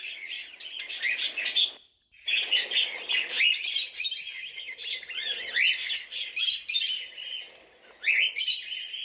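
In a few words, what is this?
cockatiel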